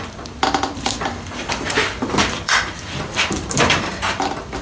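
Manual tire-changer bar prying a small tire's rubber bead over its steel rim: a run of irregular short scrapes and knocks, the sharpest about two and a half seconds in.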